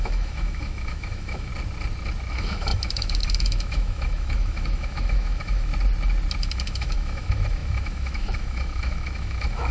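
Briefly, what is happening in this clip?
Steady low rumble of wind and boat noise at sea.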